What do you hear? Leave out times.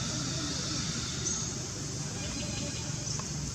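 Steady outdoor ambience of insects droning.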